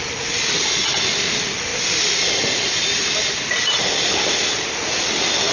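Metal lathe being worked and started with a truck wheel hub in its chuck: a steady hiss, with light metal clicks about one and three and a half seconds in as the handles and levers are worked.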